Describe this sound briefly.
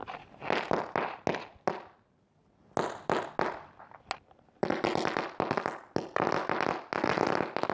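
A heap of paper toy-gun roll caps burning, the caps going off in a chain of sharp pops.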